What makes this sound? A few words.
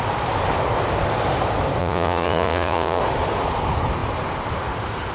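jet engine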